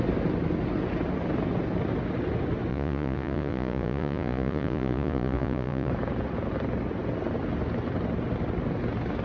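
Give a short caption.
A formation of several helicopters flying low overhead, their rotors chopping steadily.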